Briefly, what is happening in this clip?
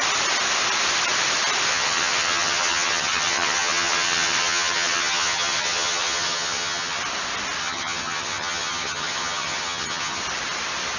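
Water pouring down the face of a lock gate into the chamber: a steady rushing hiss.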